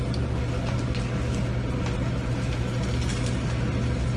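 Flour-and-egg-coated sausage slices frying gently in a frying pan over medium-low heat, a soft steady sizzle, with a few light clicks of wooden chopsticks turning them against the pan. A low steady hum runs underneath.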